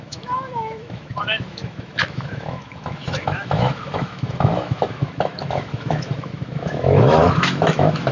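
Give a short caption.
A trials motorcycle engine running over a rocky section, with spectators' voices around it.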